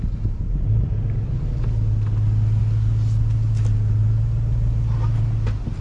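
Toyota Tundra pickup's engine pulling under load as the truck drags a bundle of trees on a strap through snow, heard from inside the cab as a steady low drone.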